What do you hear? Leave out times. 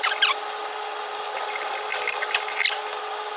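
Sharp, irregular clicks and knocks of hands, a clamp and tools working a wooden bowl blank at a wood lathe, over a steady hum.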